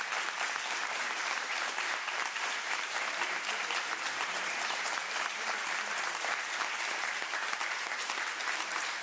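Audience applauding steadily: a dense, even stream of many hands clapping.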